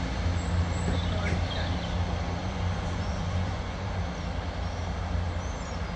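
Diesel multiple unit engine idling with a steady low hum, the train standing at the platform. Birds chirp faintly in the second half.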